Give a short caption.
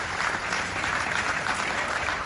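Audience applauding.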